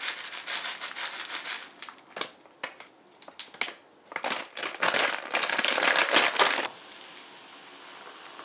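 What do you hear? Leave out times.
A plastic bag crinkling in two spells as dried shrimp and salted kelp are shaken out of it into ceramic bowls, after a run of about eight short rustling strokes.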